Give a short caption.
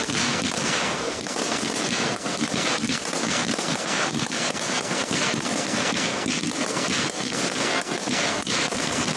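Finale of a consumer New Year's fireworks display.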